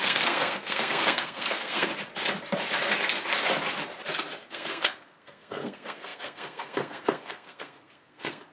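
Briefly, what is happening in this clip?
Thin packing paper being crumpled and stuffed into a cardboard box as void fill.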